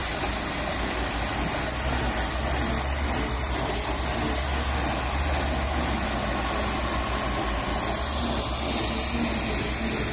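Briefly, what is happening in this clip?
Forward moving aggregate spreader machinery running with a low engine hum.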